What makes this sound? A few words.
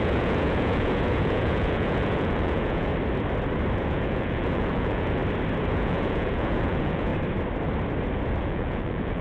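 model airplane motor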